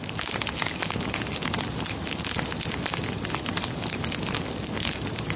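Fire crackling: irregular sharp pops and snaps over a steady hiss.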